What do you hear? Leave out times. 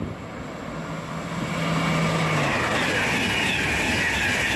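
Thalys high-speed electric train passing at speed.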